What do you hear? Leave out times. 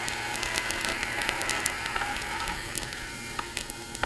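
Wind buffeting an action camera's microphone in flight, a steady rushing noise with fine crackle.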